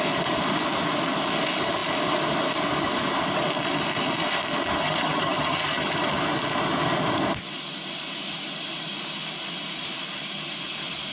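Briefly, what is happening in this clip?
TIG welding arc on 1/8" mild steel at 80 A, hissing and buzzing steadily as a bead is laid.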